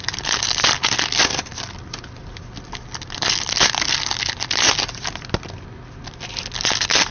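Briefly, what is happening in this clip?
Plastic wrappers of trading-card packs crinkling and tearing as packs are ripped open one after another.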